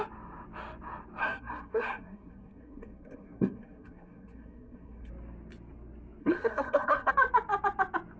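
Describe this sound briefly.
A man gasping and crying out from the burn of spicy fire noodles.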